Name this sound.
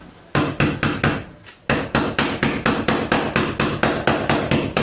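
paint can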